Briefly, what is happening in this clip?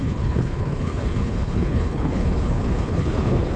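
Trail motorcycle engine running steadily while riding, heard from the bike itself, with wind noise on the microphone.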